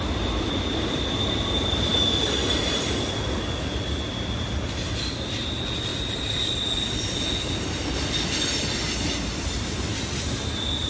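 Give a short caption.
Double-stack intermodal well cars rolling through a sharp curve, their wheels squealing against the rails in one steady high tone over a continuous low rumble of wheels on track.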